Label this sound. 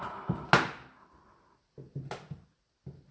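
footsteps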